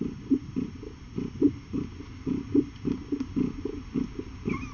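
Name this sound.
cat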